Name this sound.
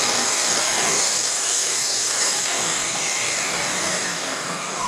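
track saw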